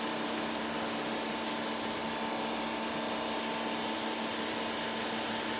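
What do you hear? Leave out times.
Belt grinder running steadily, its belt rubbing on a workpiece held against the contact wheel: a constant motor hum under a grinding hiss.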